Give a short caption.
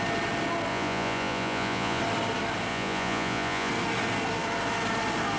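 Fire appliance's diesel engine running steadily at a constant speed, a loud even drone with a few steady tones, with voices faintly behind it.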